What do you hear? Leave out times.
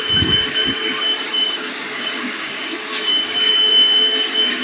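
Bissell SpotClean portable carpet cleaner running. Its suction motor gives a steady whine as the hand-tool nozzle is worked over the carpet.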